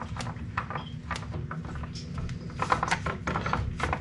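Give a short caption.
Hands handling electrical wires in a plastic junction box: irregular small clicks, taps and rubbing as wire nuts are twisted and pliers work the wires. A faint steady low hum sits underneath.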